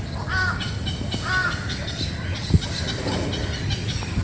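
Birds calling in an aviary: one bird gives a short call three times, about a second apart, over steady high chirping from smaller birds. Two sharp clicks follow later, the second near the end and the loudest.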